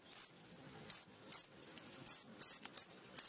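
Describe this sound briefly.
Cricket chirping.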